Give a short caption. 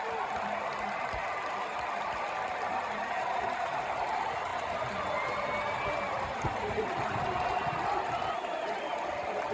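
Baseball stadium crowd cheering and chattering, a steady wash of many voices, with a few longer held shouts rising above it.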